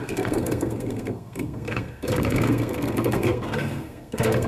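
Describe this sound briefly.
AR-15 buffer spring being worked through a gloved hand after oiling, its steel coils clicking in a fast, even rattle in two runs with a short pause between.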